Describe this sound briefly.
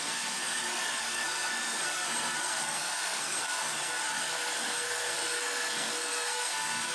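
Handheld electric sander running steadily on a wooden plank floor: a motor whine over the rasp of the pad on the boards, its pitch wavering slightly.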